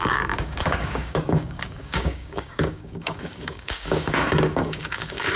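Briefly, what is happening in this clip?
Hard plastic case of a 12 V lithium motorcycle battery being cut with a utility knife and pried apart by hand: an irregular run of sharp clicks, cracks and knocks as the case sides break away.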